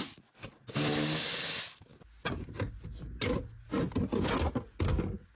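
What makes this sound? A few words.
power driver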